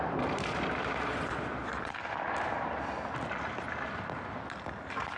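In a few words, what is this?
ice skates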